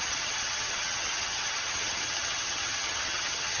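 Steady, even background hiss with no other sound in it.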